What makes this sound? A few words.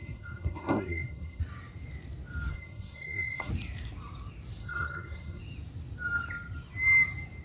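bird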